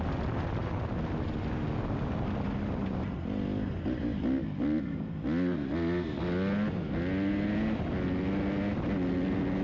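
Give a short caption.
Honda CRF150RB's 150cc four-stroke single-cylinder engine under throttle while riding, pitch rising through each gear and dropping at each upshift.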